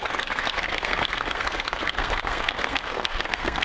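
Audience applauding: many hands clapping at once in a dense, steady stream of claps.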